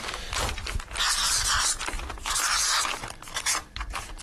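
Pen writing on a sheet of paper: several scratchy strokes, each lasting up to about a second, with short gaps between them.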